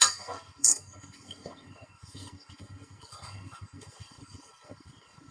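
Aviation tin snips cutting thin galvanized steel channel: a crunching cut and a sharp snap within the first second, then faint scraping and handling of the sheet-metal piece.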